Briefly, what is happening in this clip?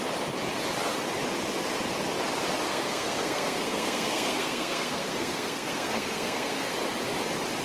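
Steady, even rushing noise of wind and water, with no pitch or rhythm.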